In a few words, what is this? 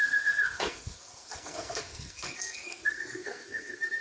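whistle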